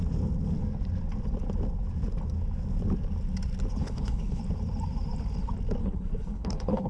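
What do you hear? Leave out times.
Steady rumble of wind buffeting the microphone of a camera riding on a cyclocross bike, mixed with the tyres rolling over a bumpy dirt and grass course.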